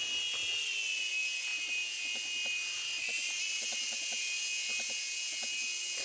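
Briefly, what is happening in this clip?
Phoenix 3-channel mini RC helicopter's small electric motors and rotor blades whining at a high pitch in flight.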